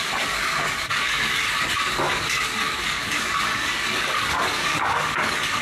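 A sheet of paper rustling and crackling as it is shaken about in a small child's hands, a few sharp crackles standing out near the end, over a steady hiss.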